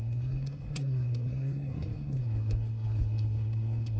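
Jeep Grand Cherokee SRT's 6.4-litre HEMI V8 heard from inside the cabin under acceleration, a deep, loud, steady drone that drops a little in pitch about two and a half seconds in.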